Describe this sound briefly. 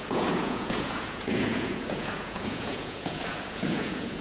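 Footsteps on a hard tiled floor.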